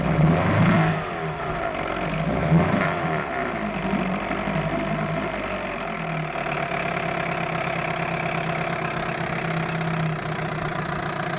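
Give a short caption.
Johnson 4 hp Deluxe two-stroke outboard motor running steadily in a test barrel.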